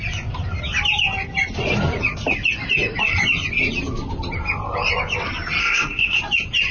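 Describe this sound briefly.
A flock of young white Muscovy ducks peeping.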